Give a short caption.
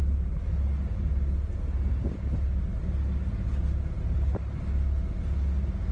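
Small passenger ferry's engine running under way.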